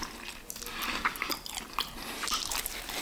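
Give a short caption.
A person eating crispy fried chicken close to the microphone: repeated crunching bites and chewing, heard as many short, irregular clicks.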